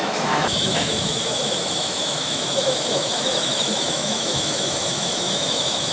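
Night insects trilling steadily in a high, finely pulsing chorus that comes in about half a second in.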